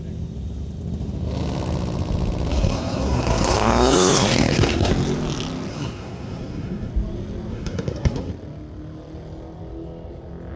Soundscapes > Other
Wildcards Drag Race 2025 AUDIX D6, DPA 4055 Kick-Drum Microphone Portable audio recorder: Sound Devices MixPre-6 II This particular clip was made using two bass durm microphones to record the drag race.
AUDIX, DPA, Drag, Kiltsi, Race, Wildcards